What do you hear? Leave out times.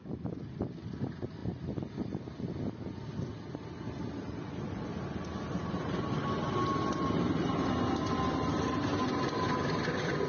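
Two diesel-hauled passenger trains passing each other on double track. Locomotive engines run and steel wheels roll on the rails, getting louder as the trains come close.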